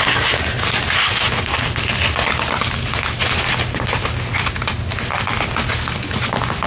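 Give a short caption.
Fabric cover of a Graco Pack 'n Play Cuddle Cove napper rustling and crinkling as hands tuck and smooth it around the padded frame: a continuous run of small, irregular crackles.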